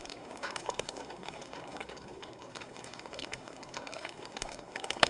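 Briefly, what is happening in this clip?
Wood fire crackling.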